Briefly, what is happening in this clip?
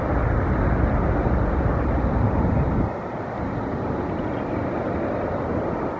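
Boeing 747-8 freighter's four GEnx turbofans at takeoff power as it climbs away: a loud, steady jet roar with a deep rumble.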